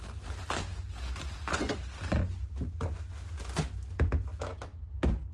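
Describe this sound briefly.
Plastic bubble wrap crinkling and tearing as it is pulled off a metal gun part, in a string of short, scratchy rustles.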